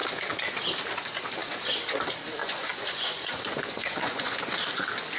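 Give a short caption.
Presa Canario puppies romping about, a faint scattered patter of small clicks and scuffs from their play.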